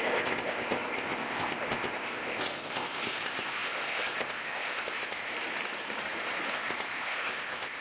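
G gauge model train running past at speed on a garden railway layout: a steady rush of wheels rolling on the track, with a fast patter of fine clicks.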